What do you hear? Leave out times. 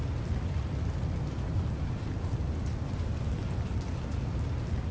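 Steady heavy rain, a dense hiss with many separate drops ticking through it.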